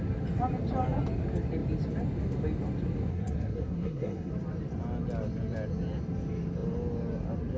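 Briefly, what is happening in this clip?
Steady low hum inside an Airbus A320 cabin waiting at the gate, with indistinct passenger chatter over it.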